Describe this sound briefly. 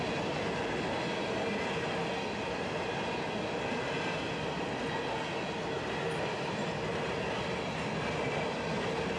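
Covered hopper cars of a freight grain train rolling steadily past, a continuous rumble and clatter of steel wheels on the rails.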